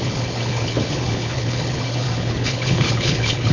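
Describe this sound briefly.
Spray tap running water over a rock bream's head and pieces on a plastic cutting board.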